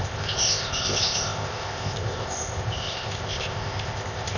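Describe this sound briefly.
Outdoor ambience of birds and insects.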